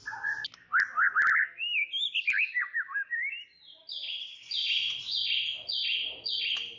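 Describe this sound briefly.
White-rumped shama (murai batu) singing: varied phrases of quick gliding notes broken by short pauses, with a few sharp clicks.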